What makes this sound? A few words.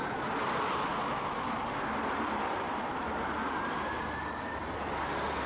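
ambulance siren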